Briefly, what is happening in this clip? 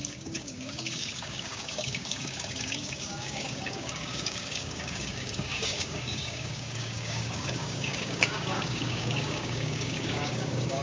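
A sulcata tortoise biting and chewing soft papaya: many short wet clicks over a steady background hiss.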